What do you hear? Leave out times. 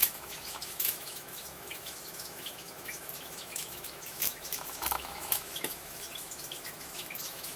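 Kitchen tap running in a thin stream onto a wooden cutting board, with scattered sharp clicks and snips of kitchen shears cutting through swimming crab shell.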